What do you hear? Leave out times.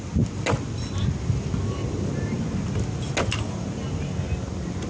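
Rope and a PVC pipe goal frame being handled.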